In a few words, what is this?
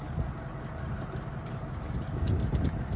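truck engine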